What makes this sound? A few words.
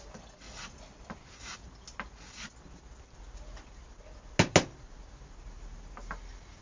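hand tool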